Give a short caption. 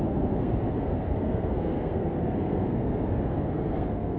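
Steady, loud rush of airflow on the microphone of a camera mounted on a hang glider's wing in flight, a dense low-pitched noise that hardly changes.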